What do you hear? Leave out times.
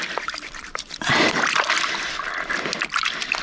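Hands splashing and rubbing in a shallow muddy puddle to wash off mud: irregular sloshing and small splashes.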